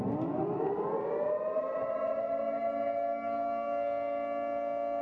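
Civil defense siren winding up, its pitch rising over about two and a half seconds, then holding a steady wail of several tones sounding together.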